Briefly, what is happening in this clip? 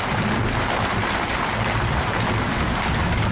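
Steady rain falling.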